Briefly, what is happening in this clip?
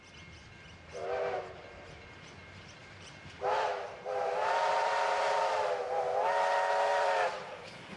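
Steam train.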